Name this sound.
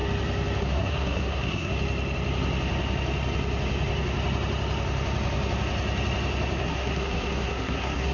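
skid steer engine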